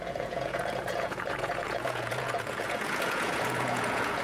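A steady, rapid mechanical clatter with a faint hum beneath it.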